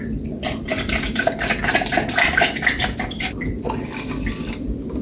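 Ice cubes clinking and liquid splashing in a plastic cup as oat milk is poured over the ice and stirred with a straw, in a quick run of small clinks lasting about three seconds.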